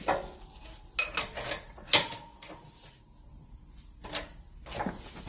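A few sharp metallic clanks and knocks, about a second apart and the loudest about two seconds in, from a 20-ton hydraulic bottle-jack shop press being worked as its ram presses a swaged wheel stud out of a brake drum and hub.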